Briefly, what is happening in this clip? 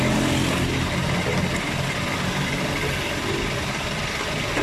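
Steady rumble of street traffic and idling engines.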